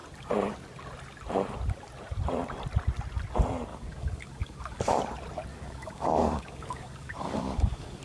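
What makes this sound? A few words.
dog swimming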